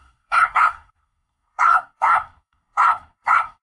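A dog barking: seven short, sharp barks, mostly in quick pairs about a second apart.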